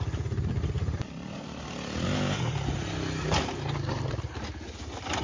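Honda FourTrax ATV's single-cylinder engine running with a steady pulsing note that drops away about half a second in as the riderless quad rolls down the dirt bank. Two sharp knocks, near the middle and near the end, as it tips over on the slope.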